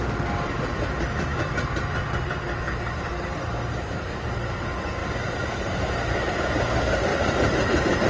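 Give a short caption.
Metra bilevel commuter train cars passing, steel wheels running on the rails.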